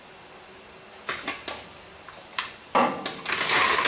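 Hand-operated sheet metal brake being set up on a galvanised sheet: a few sharp metal clicks, then from about three seconds in, louder clanking and rattling of the clamp and sheet metal.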